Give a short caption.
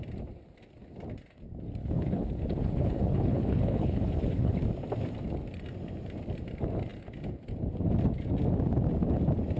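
Downhill mountain bike running fast over a rough dirt track, heard from a helmet-mounted camera: a loud, uneven rumble of wind buffeting and tyres, chain and frame rattling over bumps.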